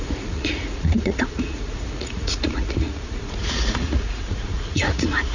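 Soft whispered speech from a single voice, in two short bursts: about half a second in and again near the end.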